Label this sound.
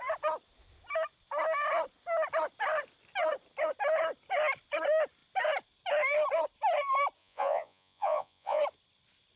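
beagle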